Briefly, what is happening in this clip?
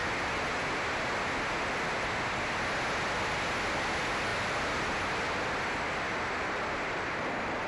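Loud, steady rushing noise from an action camera mounted on a Mini Talon RC flying wing in flight: wind over the camera's microphone mixed with the plane's electric motor and propeller.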